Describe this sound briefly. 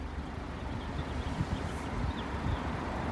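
Outdoor roadside ambience: a steady hiss of road traffic that grows gradually louder, with wind rumbling on the phone's microphone.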